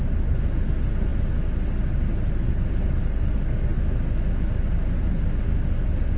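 Steady low rumble of a car's cabin noise, even and unbroken, heard through a phone's microphone.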